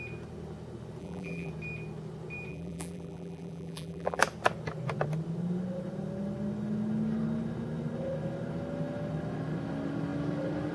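Air fryer touch-panel beeps as the time and temperature are set, a few sharp clicks, then the fan motor starting up, its hum rising slowly in pitch as it spins up for an 8-minute cook at 370 °F.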